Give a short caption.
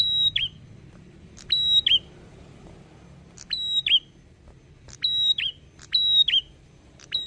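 Caged tailorbird calling loudly over and over.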